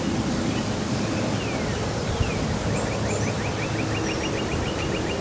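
Outdoor ambience with a low steady rumble of wind on the microphone, and small birds chirping, one giving a quick trill of about ten notes a second about halfway through.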